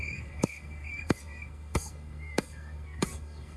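A regular series of sharp smacks, about three every two seconds, over a pulsing high chirping and a steady low hum.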